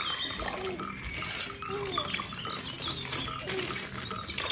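Water sloshing and splashing in a plastic basin as hands squeeze and pull at a wet plastic bag in it.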